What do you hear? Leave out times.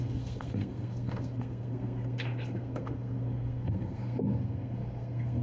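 Top-loading washing machine spinning out its load: a steady motor hum with water rushing as it drains.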